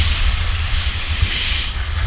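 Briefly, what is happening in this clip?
Skis hissing and scraping over snow through a series of turns.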